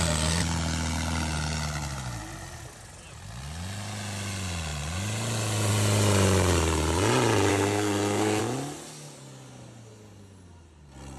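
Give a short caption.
Off-road 4x4 trucks' engines revving hard as they push through deep mud, the pitch swooping up and down over and over.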